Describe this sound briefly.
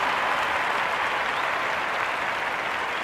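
Applause from a crowd, loudest early on and slowly fading.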